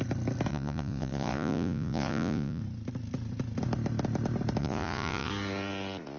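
Drag-bike motorcycle engine, a Yamaha–Honda crossbreed breathing through twin silencers, being revved hard: two quick throttle blips whose revs fall away, then a sharp rise about four and a half seconds in that is held for a second and drops back, with crackling pops from the exhaust throughout.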